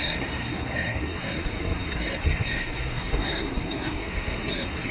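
Low-battery warning of a SGILE RC speedboat: short high beeps, mostly in pairs, repeating roughly once a second, a signal that the boat's battery is nearly flat and it must be brought back in.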